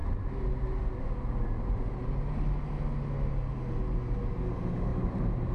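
Engine and road noise heard inside the cabin of a 2005 Mazdaspeed Miata driving on track: a steady low engine hum under a wash of noise, its pitch rising slightly a little over one and a half seconds in and then holding.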